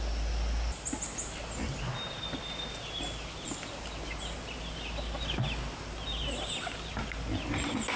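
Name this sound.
rooster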